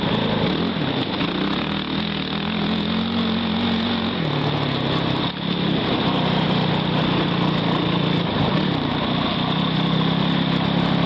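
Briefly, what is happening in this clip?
Kawasaki KFX450R quad's single-cylinder four-stroke engine being ridden hard, revving up and down again and again.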